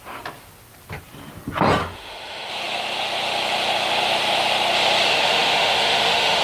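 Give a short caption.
Sawn wooden boards knocking and clattering as they are handled.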